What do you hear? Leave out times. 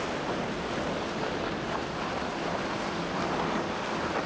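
Rushing water from waves and boat wake.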